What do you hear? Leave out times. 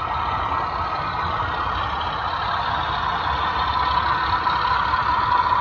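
Sound-fitted OO gauge model of a Class 60 diesel locomotive: the decoder's recorded diesel engine runs steadily through the model's small speaker, with the rolling of the model train on its track.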